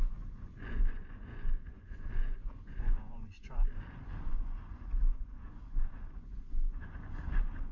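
Wind buffeting the microphone and tall dry grass swishing as a person walks through it, with a regular thump from each stride, about one every two-thirds of a second.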